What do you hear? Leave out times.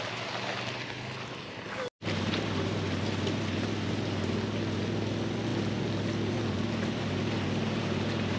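Side-by-side UTV engine running while driving over a rocky dirt trail, a steady low drone.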